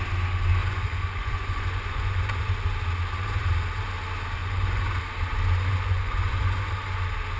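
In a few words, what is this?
go-kart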